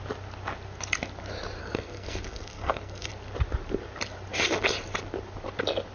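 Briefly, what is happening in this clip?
Close-miked mouth sounds of a person chewing a mouthful of rice and goat meat: irregular clicks and smacks, with a few louder bursts.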